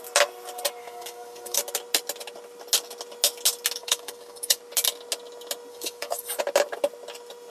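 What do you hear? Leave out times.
Irregular sharp clicks and taps of a small screwdriver working screws on the underside of a laptop and of its plastic and metal parts being handled, over a faint steady hum-like tone.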